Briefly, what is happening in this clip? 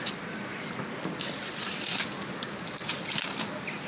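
Donkey tearing at and chewing dry tobacco plants: crisp crackling and crunching of dry leaves and stalks, with a few sharp snaps.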